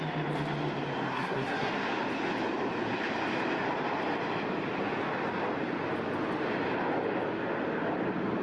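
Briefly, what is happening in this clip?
Jet noise from a Chengdu J-20 stealth fighter flying past.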